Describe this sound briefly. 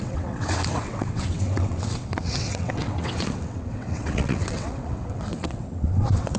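Indistinct voices over a steady low outdoor rumble, with a few sharp clicks.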